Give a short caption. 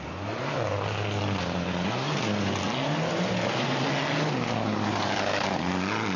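Rally car engine run hard through corners, revving up and dropping back over and over as the driver goes on and off the throttle and shifts gears.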